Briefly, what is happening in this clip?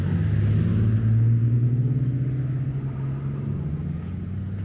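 Road traffic.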